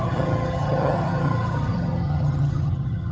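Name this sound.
car engine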